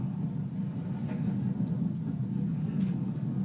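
Steady low rumble on the soundtrack of old videotape footage played back through room speakers, with a couple of faint clicks about one and a half and two and a half seconds in.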